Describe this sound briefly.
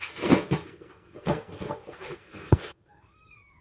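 Young kittens mewing: about six short, high-pitched mews, each falling in pitch, with one lower call among them. Bursts of rustling and handling noise come before and after the mews.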